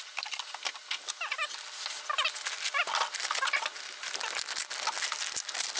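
Black foam packing blocks squeaking as they rub against each other and the cardboard box while being pulled apart, with cardboard rustles, taps and knocks. The short squeaks come mostly in the first half; after that it is mostly rustling and knocks.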